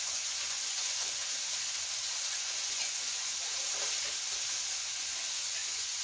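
A steady, even hiss with a few faint, soft sounds rising above it.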